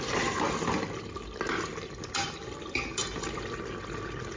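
A steel ladle stirring minced beef in an open aluminium pressure cooker, clinking against the metal pot about five times, over a low sizzle of the keema frying on high heat.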